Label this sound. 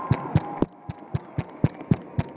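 applause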